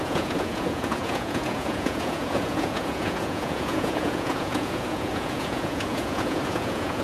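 Hailstorm: hail and heavy rain pelting the roof overhead, a steady dense roar peppered with many sharp clicks of hailstones striking.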